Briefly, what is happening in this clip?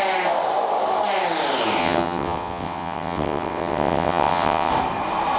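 Electric motors of 3 lb combat robots whining, the pitch sweeping up and down as they speed up and slow down.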